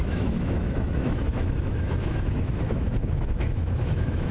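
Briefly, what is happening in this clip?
Double-stack intermodal container well cars rolling past: a steady rumble of steel wheels on rail.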